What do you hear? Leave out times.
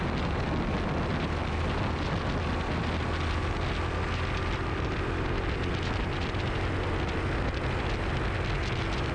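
Racing go-kart engine running steadily under load, heard onboard with wind and road noise. A faint whine dips and rises in pitch now and then as the throttle changes through corners.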